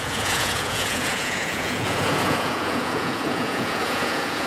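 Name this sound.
steam train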